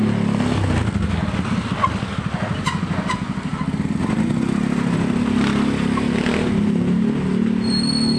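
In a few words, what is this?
motorcycle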